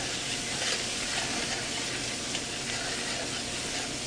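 Diced bacon, onion, mushroom and celery sizzling steadily in hot oil in a stainless steel sauté pan as they are tossed with metal tongs, with a few faint clicks. The vegetables are cooking down to drive off their water.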